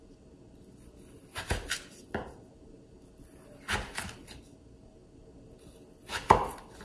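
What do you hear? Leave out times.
Large kitchen knife cutting a peeled raw potato into wedges and knocking on a wooden cutting board: about ten separate cuts with pauses between them.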